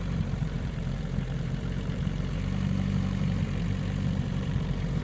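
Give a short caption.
Turbocharged Chevy Cruze 1.8 four-cylinder engine idling steadily on its own, with the throttle untouched, shortly after a cold start.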